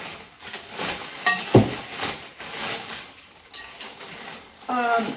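Plastic packaging crinkling around metal garment-rack tubes as they are handled, with light metal clinks and one sharp knock about two seconds in.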